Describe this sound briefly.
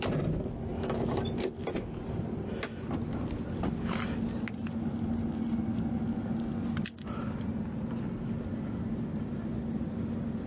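The driver's door of a 1963 Chrysler New Yorker wagon being opened by its chrome handle and handled: a string of sharp clicks and clunks from the handle, latch and door.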